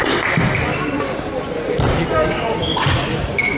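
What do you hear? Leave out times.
Badminton rally.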